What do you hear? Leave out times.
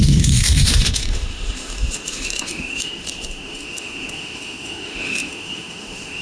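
A chorus of spring peepers.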